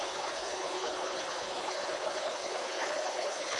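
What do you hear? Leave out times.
Electric hand mixer running, its beaters whipping potatoes into mash in a stainless steel pot.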